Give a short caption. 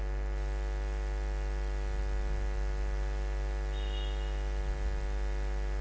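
Steady electrical mains hum with many higher harmonics: a constant low drone with a thin high whine on top.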